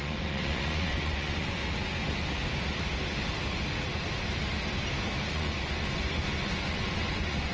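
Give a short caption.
Scania N230UB single-decker bus under way, heard from inside the passenger saloon: its five-cylinder diesel engine gives a steady low drone over road and tyre noise.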